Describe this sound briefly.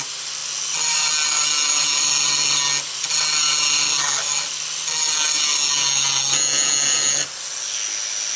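Electric angle grinder running at speed with its disc grinding a steel bar, cleaning it back to bare metal for welding.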